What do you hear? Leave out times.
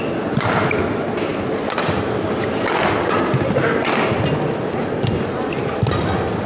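Badminton rally in an indoor arena.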